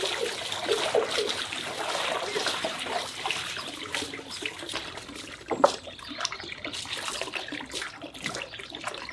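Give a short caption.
Water splashing and trickling as cornelian cherries are tipped into a steel basin of water and rinsed by hand, with small irregular splashes throughout.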